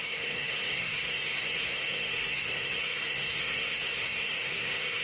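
Small drone's electric motors and propellers running steadily, heard up close from its onboard camera: a loud, constant high whine over a lower hum and rushing air.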